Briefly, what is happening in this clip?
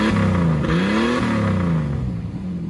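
Jeep Cherokee XJ 4.0-litre inline-six.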